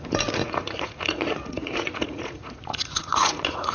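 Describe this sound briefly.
Close-miked chewing and wet mouth sounds of eating ketchup-dipped french fries, a quick run of small clicks and smacks.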